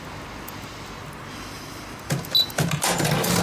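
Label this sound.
banknotes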